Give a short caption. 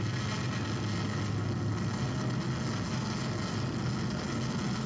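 A loud, steady mechanical hum with a low drone, unchanging throughout, like an engine or motor running.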